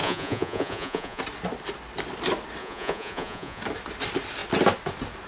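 Hands rummaging in a cardboard box and handling the paint sprayer's plastic parts: irregular rustling with scattered light knocks and clicks.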